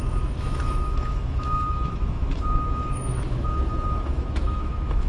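A vehicle's reversing alarm beeping steadily, one high tone repeating about once a second, over a constant low rumble.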